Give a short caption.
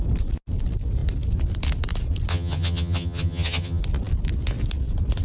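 Wood fire crackling in a fireplace: a steady low rumble under dense snaps and pops.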